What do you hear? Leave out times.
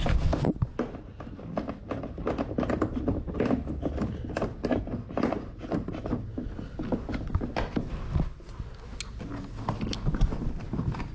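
Irregular clicks and knocks of hand work on a jet ski's hard plastic bodywork: a ratchet undoing the console's side bolts and the plastic panels being handled, with a few sharper knocks.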